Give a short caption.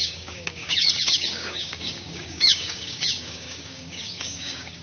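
Small birds chirping: short high calls.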